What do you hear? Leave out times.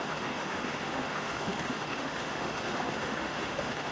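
Shallow mountain stream running over rocks: a steady, gentle rush of water.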